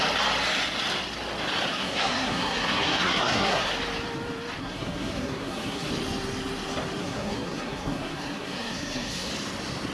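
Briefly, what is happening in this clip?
John Deere hydraulic excavator running as it tears apart a building's wooden and steel roof.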